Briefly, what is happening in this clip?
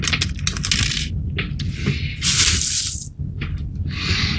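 Light clicks and small rattles of a model kit's lock pin and spring being handled and fitted together, with a few short bursts of rustling over a steady low hum.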